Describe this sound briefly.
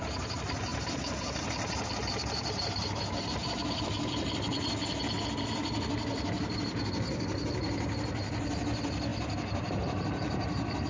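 Wood Bros. steam traction engine running steadily under belt load, driving a shingle mill, with a fast even mechanical rhythm.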